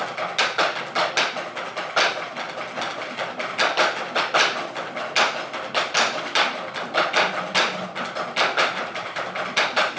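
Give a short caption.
Several drumsticks played together on wooden practice pads.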